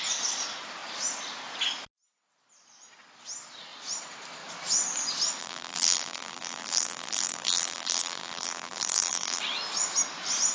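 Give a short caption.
A flock of jungle babblers chattering.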